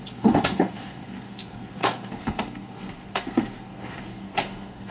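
Someone handling things and moving about a room: about seven light knocks and thumps, spread irregularly over the seconds, the loudest about half a second in and again about two seconds in.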